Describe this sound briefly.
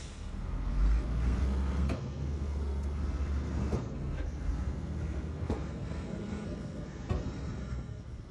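Heavy diesel earthmoving machinery working: a deep engine running under load that grows louder in two stretches, with sharp knocks and short hisses now and then.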